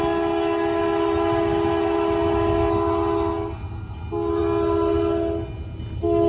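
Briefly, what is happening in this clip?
Union Pacific freight locomotive's horn sounding the grade-crossing signal: two long blasts, a short one and a final long one.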